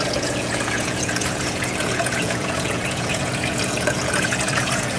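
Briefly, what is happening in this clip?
Water trickling and splashing steadily in an aquaponics grow bed system, over a low steady hum.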